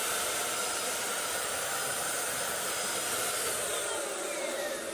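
HomeRight Super Finish Max handheld electric HVLP paint sprayer running, its fan motor giving a steady rushing whine like a hair dryer. Near the end the motor winds down, the whine falling in pitch as the sound fades.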